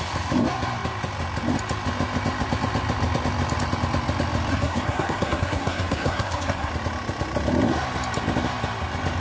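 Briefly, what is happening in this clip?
Enduro dirt bike engine running on a rough trail, with a quick, even beat of firing pulses.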